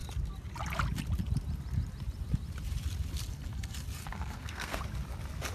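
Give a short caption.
Hands digging in shallow muddy water, with water sloshing and mud squelching in scattered bursts as wet clumps are scooped out.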